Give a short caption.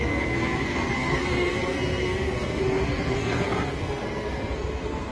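Double-deck electric train pulling out along the platform: wheels running on the rails, with a motor whine that rises in pitch as it picks up speed.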